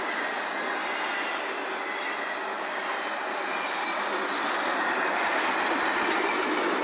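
Double-stack intermodal well cars rolling past: the steady noise of steel wheels on rail, swelling a little louder about five and a half seconds in.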